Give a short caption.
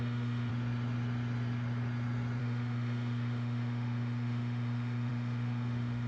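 South Bend Heavy 10 metal lathe running under power, its motor and drive giving a steady hum.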